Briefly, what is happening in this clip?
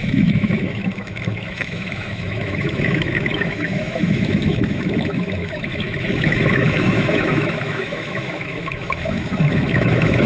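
Muffled underwater noise heard through a waterproof camera housing.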